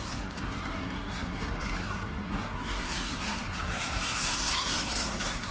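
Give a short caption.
Brushless electric motor and drivetrain of a big 1/5-scale RC truck whining, the pitch rising and falling repeatedly with the throttle, over a steady low rumble. The hard stock tyres are losing grip on the tarmac.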